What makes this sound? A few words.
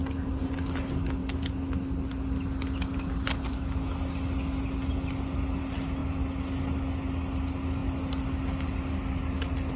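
machine hum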